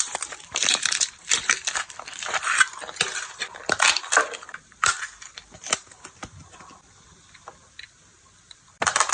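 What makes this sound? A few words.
plastic wrapper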